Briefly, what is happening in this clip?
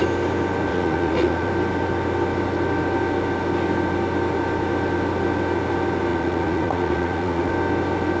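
Low, steady electrical hum made of several constant tones, with a few faint clicks scattered through it.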